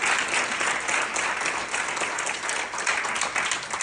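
An audience applauding, many people clapping at once.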